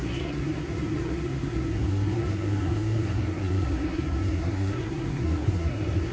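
Steady mechanical hum: a low rumble with one constant tone under an even hiss, unchanging throughout.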